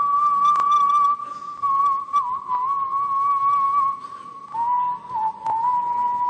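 A man whistling into a stage microphone: one long, nearly steady note with a slight waver, which drops a little in pitch about four and a half seconds in and is then held again.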